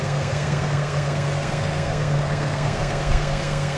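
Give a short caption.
Massey Ferguson Cerea combine harvester running steadily as it cuts barley.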